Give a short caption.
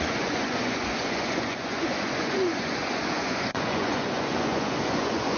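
Shallow river rushing over flat rock ledges and small rapids: a loud, steady rush of water.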